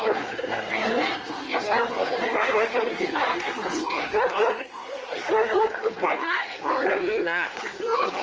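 Several dogs barking in short, repeated calls, thickest in the second half, with people talking over them.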